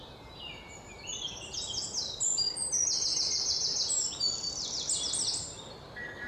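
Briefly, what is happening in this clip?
Birds chirping in the background, in bursts of rapid repeated high notes, over a steady low hiss of room or outdoor noise.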